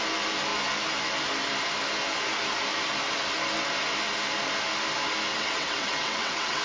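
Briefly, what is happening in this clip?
Steady airy blower hum of a fiber laser engraving setup running, with faint steady tones mixed into the noise and no change in level.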